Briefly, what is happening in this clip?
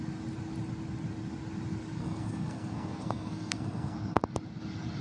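A combine harvester running steadily while cutting wheat, a steady engine drone with a constant hum.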